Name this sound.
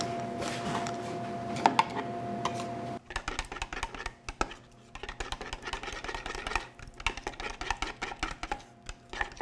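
spoon stirring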